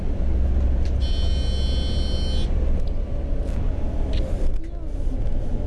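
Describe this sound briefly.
City bus engine and drivetrain heard from inside the passenger cabin: a steady low rumble, with a faint whine that rises in pitch as the bus gathers speed.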